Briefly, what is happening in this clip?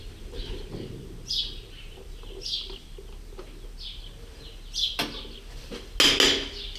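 Small birds chirping over and over in short calls, mixed with sharp metallic clinks and knocks of a spanner on the tractor engine.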